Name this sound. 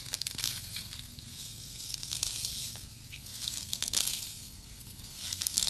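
leaves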